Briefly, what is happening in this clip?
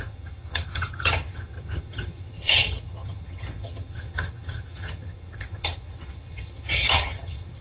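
Phone case being fitted onto an iPhone 11 by hand: scattered small clicks and snaps as the case edges go over the phone.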